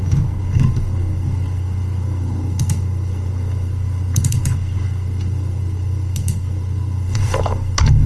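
Scattered computer mouse clicks, a few in quick succession around four and a half seconds in, over a steady low hum; a soft thump near the end.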